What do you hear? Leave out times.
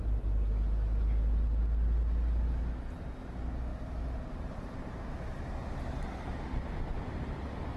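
Road traffic.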